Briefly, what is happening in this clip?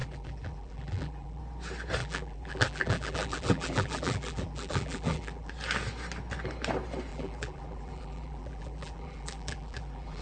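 Plastic spatulas scraping and chopping a half-frozen cheese ice-cream mixture on the chilled metal plate of a pan-style ice-cream maker: irregular scrapes with many sharp taps.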